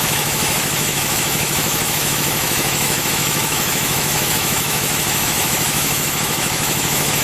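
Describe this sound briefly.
Band sawmill running steadily, its blade cutting lengthwise through a log, with the engine-like drone of its drive.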